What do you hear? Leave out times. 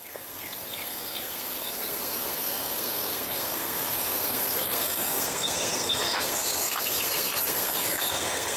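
Outdoor nature ambience fading in: a steady high insect buzz under birdsong.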